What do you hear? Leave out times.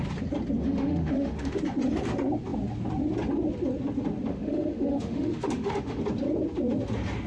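Racing pigeons cooing, several birds overlapping in a steady, warbling chorus.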